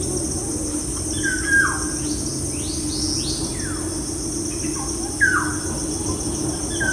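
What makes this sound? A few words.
birds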